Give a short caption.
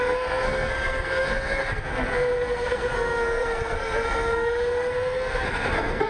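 Go-kart motor heard from onboard, running continuously with a whine whose pitch rises and falls as the kart speeds up down the straights and slows into corners, over steady rumble and road noise.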